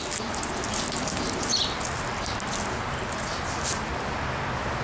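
Green iguana biting and tearing collard greens, a few short crunches and rips in the first couple of seconds and one more near the end, over a steady outdoor background hiss.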